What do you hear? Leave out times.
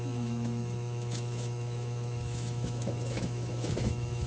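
Steady low electrical hum, with a few light knocks and rustles as a cardboard box and goods are handled.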